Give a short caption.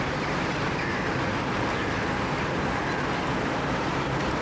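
A steady, low outdoor rumble.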